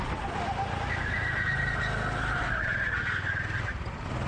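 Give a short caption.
Racing engines running on a circuit, their pitch climbing and falling as vehicles accelerate, shift and pass, over a steady low rumble.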